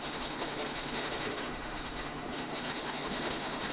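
Pen stylus scratching and rubbing on a drawing tablet in uneven strokes as an area is shaded in.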